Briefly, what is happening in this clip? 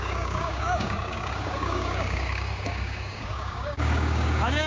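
Engine of an open vehicle running steadily with riders aboard, a low rumble.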